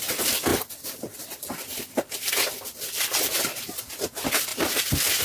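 Hands rummaging through bubble wrap in a cardboard box: irregular crinkling and rustling, with a sharper crackle about half a second in and a louder one near the end.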